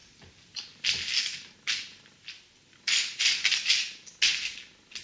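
Loose plastic LEGO bricks rattling and clicking as a hand rummages through a tray of pieces, in several short bursts.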